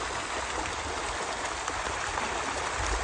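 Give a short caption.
A dense shoal of pond fish crowding the surface at feeding time, thrashing and splashing without pause in a steady wash of water noise.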